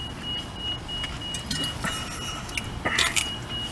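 A car's door-open warning chime beeping in a steady run, a sign that a car door has been left open. A few faint clicks come about three seconds in.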